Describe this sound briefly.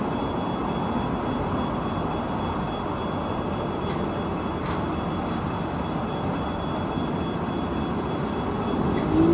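2ES4K 'Donchak' twin-section DC electric locomotive moving off slowly with a freight train: a steady rumble and hum with a thin high whine, growing slowly louder as it draws closer.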